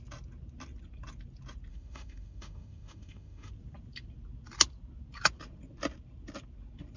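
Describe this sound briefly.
Close-up chewing and crunching of raw baby carrots, with many small crisp clicks.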